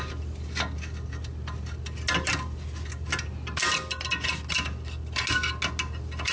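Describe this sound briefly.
Screwdriver tip clicking, scraping and clinking against the spring-loaded retaining clip of a Mercedes C300 W205 rear brake caliper as the clip is pried out: irregular metallic ticks, some ringing briefly, over a faint low steady hum.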